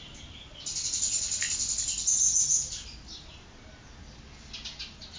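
Artline 500A whiteboard marker squeaking as its felt tip draws lines across a whiteboard: a short squeak at the start, a longer one of about two seconds from about a second in, and a few fainter short squeaks near the end.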